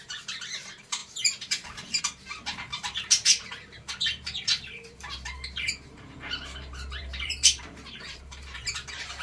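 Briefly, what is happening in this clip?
Budgerigars chattering: a steady stream of quick high chirps and squawks.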